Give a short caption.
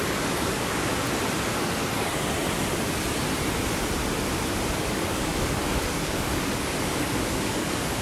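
Whitewater river rapids rushing: a steady, even rush of water that sounds like white noise, heaviest in the low and middle range and without breaks.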